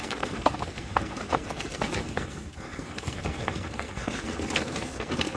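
Mountain bike clattering down a rock garden: irregular knocks and rattles of tyres, chain and frame jolting over rocks, over a steady rushing noise.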